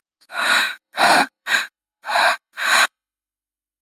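A woman's breathing in distress: about six short gasping breaths in quick succession, stopping about three seconds in.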